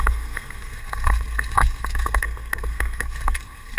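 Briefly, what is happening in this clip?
Wind buffeting a helmet camera's microphone on a fast downhill mountain-bike descent, with tyres on loose rocky dirt and many sharp knocks and rattles as the bike hits stones.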